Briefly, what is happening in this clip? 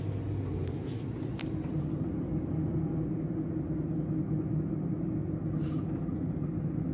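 Car cabin noise while driving: a steady low engine and road rumble.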